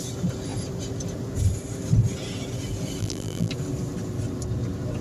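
Car driving slowly along a paved street: a steady low engine and road rumble with a faint steady hum, and two soft low thumps about one and a half seconds in.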